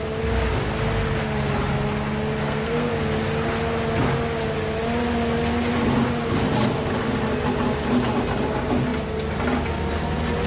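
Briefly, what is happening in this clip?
ASV RT-120 Forestry track loader running a Fecon mulching head, its diesel engine and spinning mulcher drum under steady load as it grinds through brush and saplings. A steady pitched tone wavers slightly over the running machine, with scattered sharp cracks as wood is chewed up.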